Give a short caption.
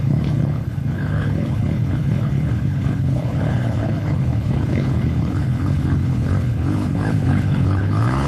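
Dirt bike engines revving as a bike rides through shallow river water.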